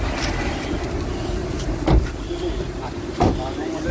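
Two sharp thumps about a second and a half apart, over a steady low rumble.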